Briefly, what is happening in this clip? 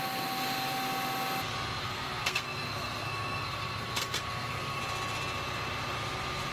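Diesel commuter locomotive engine running steadily.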